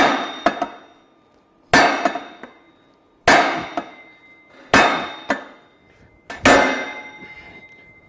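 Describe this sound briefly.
An 8-pound sledgehammer striking a steel socket set against an Allis-Chalmers D17 rear axle shaft, driving the stuck shaft out of the final drive housing.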